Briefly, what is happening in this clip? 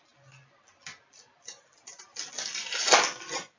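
Trading cards tapped and slid onto a glass counter.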